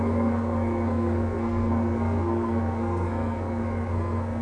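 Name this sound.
aircraft engine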